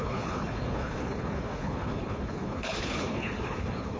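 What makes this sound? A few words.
knock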